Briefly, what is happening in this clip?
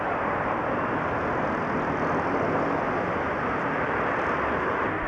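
Street traffic noise.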